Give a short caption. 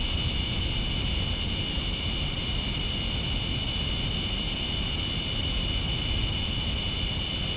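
Cicadas singing in a loud, continuous drone at one steady pitch. Underneath, a passing jet's engines rumble low and slowly fade.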